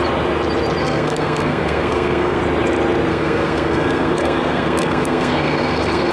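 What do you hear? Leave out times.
Outdoor ambience under a steady low hum, like distant vehicle noise.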